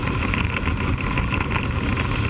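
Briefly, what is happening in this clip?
Bandolero race car's single-cylinder Briggs & Stratton engine running steadily under load, heard from on board the car, with tyre and wind noise.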